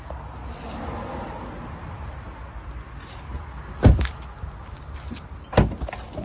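Audi Q7 rear passenger door shut with a loud thud about halfway through, followed by a second, slightly weaker thud under two seconds later.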